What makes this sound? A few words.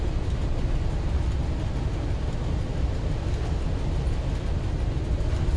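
diesel locomotive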